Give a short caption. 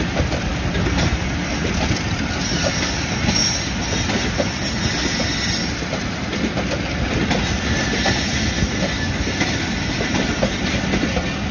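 Pakistan Railways passenger coaches rolling past close by: a steady rumble with the wheels clattering over the rail joints.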